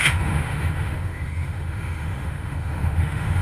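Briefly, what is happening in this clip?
Airflow of a paraglider in flight buffeting the camera's microphone: a steady low rumble with hiss.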